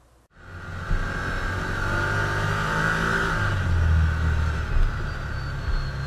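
Side-by-side UTV engine running as the machine drives along a gravel trail, heard from inside the cab: a steady drone that starts about half a second in, its pitch shifting a little up and down with the throttle.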